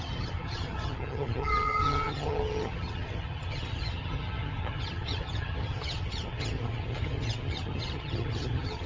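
Birds calling and chirping: a drawn-out call about one and a half seconds in, then many quick high chirps in the second half, over a low steady rumble.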